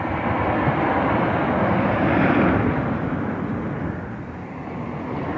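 A vehicle passing: a noisy rush that builds to its loudest about two and a half seconds in, then fades away.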